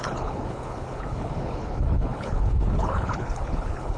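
Water sloshing and dripping as a gill net is hauled by hand into a small boat, with heavier low rumbling thumps from about two seconds in.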